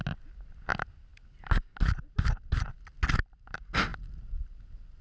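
Snow crunching and scraping right at the camera's microphone in short, irregular bursts, several a second and thickest in the middle of the stretch.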